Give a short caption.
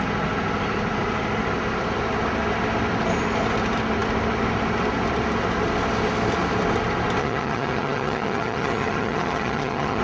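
A car driving at a steady speed, its engine and road noise heard from inside the cabin as a steady, unchanging hum.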